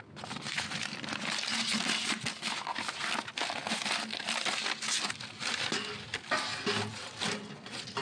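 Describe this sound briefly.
Thin wood shavings rustling and split kindling sticks clacking against each other and the walls of a steel fire pit as they are laid in by hand, with many small knocks throughout.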